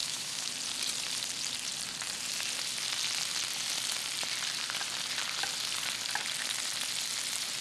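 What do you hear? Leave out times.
Beef small intestines (gopchang) sizzling in their fat on a hot pan, with small pops throughout.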